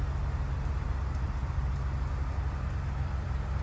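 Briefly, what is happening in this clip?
Diesel engines of Peterbilt semi tractors running as the trucks drive past one after another, a steady low drone.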